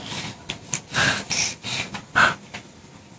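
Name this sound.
baby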